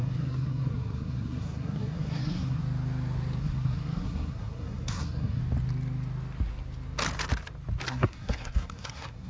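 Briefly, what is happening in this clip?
Steady low drone of a running motor, with scattered knocks and taps of hand work on metal flashing and the shingles.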